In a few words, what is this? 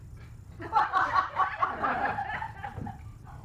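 audience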